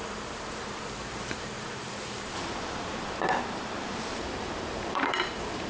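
Ceramic plates clinking as they are set down on a table: one clink about three seconds in, then a quick cluster of three or four clinks about two seconds later, over steady room noise.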